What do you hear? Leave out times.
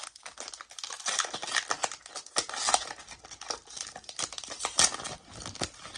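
Foil trading-card pack being torn open by hand, its wrapper crinkling and crackling in a dense, irregular run of rustles.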